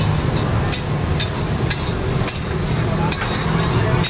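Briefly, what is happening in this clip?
Long metal ladle stirring and scraping mutton karahi in a black iron wok over a high flame, with frequent sharp clinks of metal on the pan. Underneath runs a steady sizzle of the karahi frying in its freshly added oil tadka.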